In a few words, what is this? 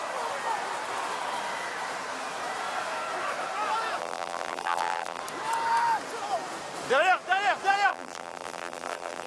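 stadium crowd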